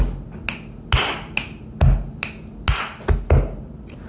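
Body percussion in a steady rhythm, about two strokes a second: louder hand pats on the chest alternate with lighter finger snaps.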